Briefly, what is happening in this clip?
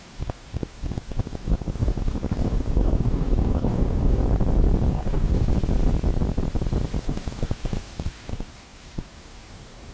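Ambient soundtrack.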